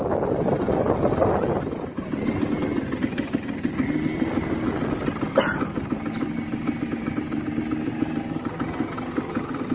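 Quad bike (ATV) engines running, a noisy stretch at first and then a steady engine drone, with one sharp click a little past halfway.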